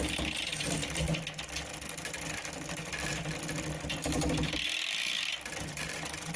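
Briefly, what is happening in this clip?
Bicycle drivetrain turning on a work stand: chain running over the rear cassette through a modified rear derailleur.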